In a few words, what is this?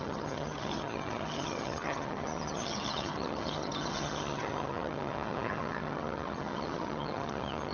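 bird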